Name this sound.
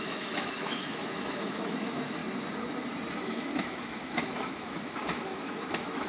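steam train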